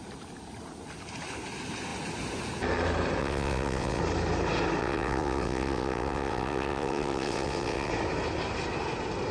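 Wind rumbling on the microphone over the wash of surf. About two and a half seconds in it turns suddenly louder and heavier, with a strong low buffeting, and eases near the end.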